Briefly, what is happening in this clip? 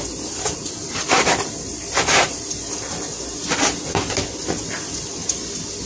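Dough frying in hot oil in a pan on the gas stove: a faint steady sizzle with scattered small crackles.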